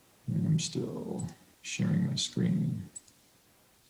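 A man muttering a few quiet words in two short stretches, with a couple of faint clicks of a computer mouse.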